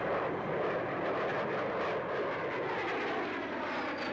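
Avro 707B delta-wing research jet, with its single Rolls-Royce Derwent turbojet, flying past: a steady, loud rushing jet noise, with a faint high whine falling in pitch near the end.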